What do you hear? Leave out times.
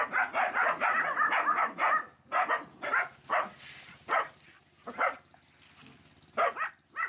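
Several puppies barking and yapping at a water buffalo in rapid, overlapping runs of short, high barks.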